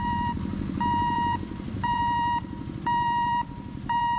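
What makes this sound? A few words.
level crossing buzzer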